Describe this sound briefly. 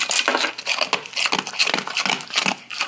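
A dog eating dry kibble fast: rapid, irregular crunching with kibble clattering against a slow-feeder bowl and its raised posts.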